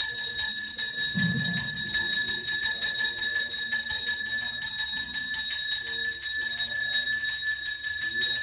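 Temple puja bell ringing continuously with rapid, even strokes, its high metallic ring sustained throughout.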